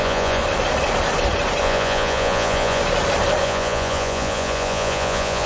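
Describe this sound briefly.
A heavy truck's engine running steadily.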